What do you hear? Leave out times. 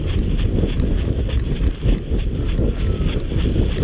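Wind rumble and jostling on a head-mounted camera's microphone as the wearer runs over leaf litter.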